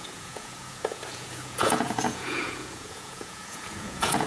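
Light clicks and clatter from small tools and parts being handled on a wooden workbench during hand soldering: a faint click a little over half a second in, then two short clusters of clicks, about one and a half seconds in and near the end.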